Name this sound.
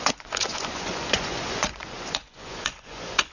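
adze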